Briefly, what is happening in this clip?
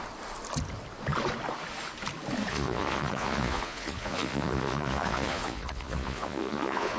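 Canoe paddling: wooden paddles dipping and pulling through calm lake water, with splashes, drips and a few sharp knocks, plus some wind rumble on the microphone.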